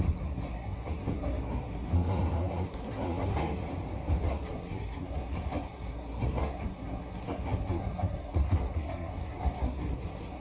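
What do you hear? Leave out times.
SkyTrain car running at speed, heard from inside: a steady rumble with rhythmic wheel clatter.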